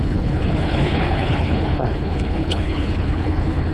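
Honda X-ADV 750's parallel-twin engine idling steadily while the scooter stands still, with two faint clicks a little after the middle.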